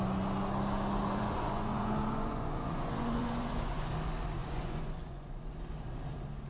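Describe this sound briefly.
Infiniti Q50 3.0t's twin-turbo V6 and road noise heard inside the cabin while cruising at highway speed.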